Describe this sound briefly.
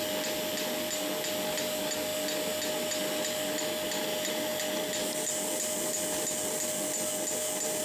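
Chromatix CMX-4 flashlamp-pumped dye laser firing repeatedly.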